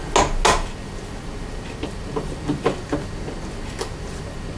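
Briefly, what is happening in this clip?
Spatula scraping dough off a stand mixer's beater, with scattered sharp taps and knocks of spatula and beater against the stainless steel bowl.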